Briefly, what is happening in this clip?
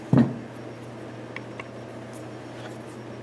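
Small metal fittings being tapped into drilled holes in a guitar body with a hammer. There is a quick run of about ten sharp taps, a pause.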